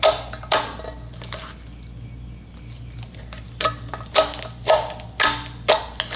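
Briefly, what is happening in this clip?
Thick white slime being poked and kneaded by hand, giving sharp clicking pops as trapped air bursts.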